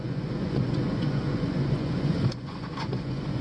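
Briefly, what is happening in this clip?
Steady rumble inside a car's cabin during a wind and rain storm, with scattered sharp taps over it.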